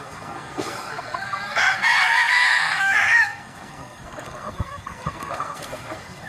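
A gamefowl rooster crows once, about two seconds in, the crow lasting about a second and a half. Other fowl call faintly around it.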